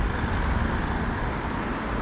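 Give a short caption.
Street traffic.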